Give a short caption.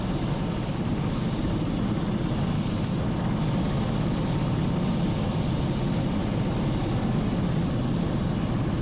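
Helicopter hovering for an antenna lift: its rotor and engine make a loud, steady drone with a thin high whine on top.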